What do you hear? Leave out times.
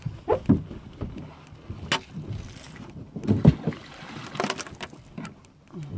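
Irregular knocks and clunks of a person shifting and moving about inside a plastic sit-on kayak, with clothing brushing against the hull.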